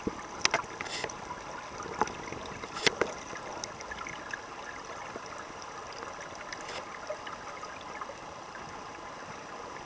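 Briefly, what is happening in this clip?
Muffled underwater pool sound picked up by a submerged camera: a steady hiss with sharp clicks and crackles of bubbles and moving water.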